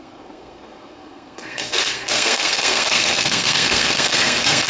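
Electric arc welder laying a weld: a couple of short sputters about one and a half seconds in as the arc strikes, then a steady crackling arc for about two and a half seconds that cuts off just before the end.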